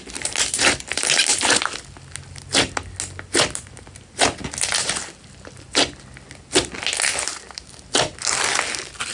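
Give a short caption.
Thick pink slime with small beads being kneaded, pressed and squeezed by hand, giving irregular runs of sharp crackling and popping.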